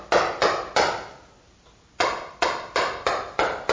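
Chalk clicking against a blackboard as short strokes are written. There is a quick run of three taps, a short pause, then another run of about six taps, roughly three a second.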